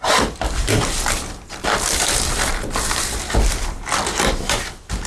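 Plastic shrink-wrap being torn and crinkled off a sealed trading-card box, followed by the cardboard box being pried open: irregular rustling with several sharp crackles.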